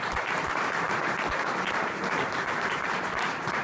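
An audience applauding: many people clapping at once, steady and dense.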